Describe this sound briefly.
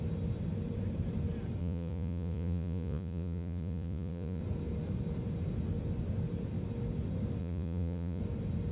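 Steady cabin noise inside an Airbus A320neo on approach: the deep roar of airflow and its Pratt & Whitney PW1100G geared turbofan engines, with a steady hum running through it.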